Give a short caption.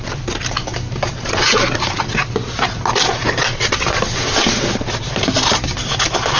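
A cardboard box being opened by hand: a string of short scrapes and taps as the flaps are handled.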